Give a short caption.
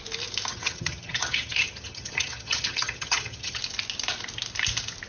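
Hands squeezing and kneading a water-soaked, mushy bar of soap.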